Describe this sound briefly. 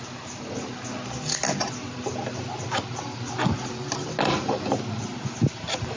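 Hand marking-out on hardwood blanks at a wooden workbench.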